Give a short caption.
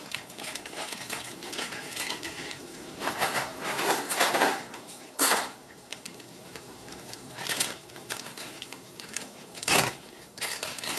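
Food-prep handling in a kitchen: crinkling of plastic packaging with scattered clicks and clinks of dishes and utensils, in irregular bursts while fajitas are put together.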